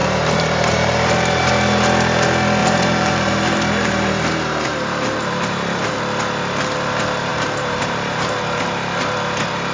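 Boston Dynamics LS3 legged robot's engine running with a steady, high drone as the robot walks, with faint regular clicks through it. The sound cuts off suddenly near the end.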